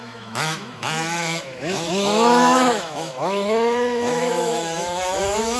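Small two-stroke petrol engines of 1/5-scale 4WD RC race trucks, more than one at once, revving up and easing off as they race. The engine note climbs to a loud peak about two and a half seconds in, drops sharply, then rises again.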